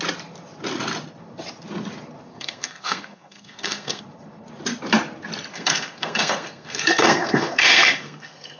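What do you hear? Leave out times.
Metal tools and parts clinking and clanking as they are handled during clutch and input-shaft fitting on a tractor.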